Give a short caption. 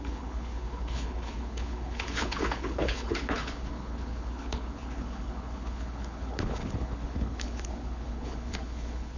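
Trading cards and plastic card holders being set down and slid into rows on a tabletop: scattered light clicks and taps, over a steady low hum.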